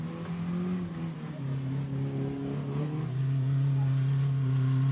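Off-road 4x4's engine running hard, its pitch dropping about one and a half seconds in and then held steady.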